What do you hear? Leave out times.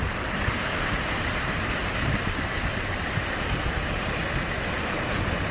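Wind buffeting the microphone in gusts over the steady rush of surf breaking on the beach.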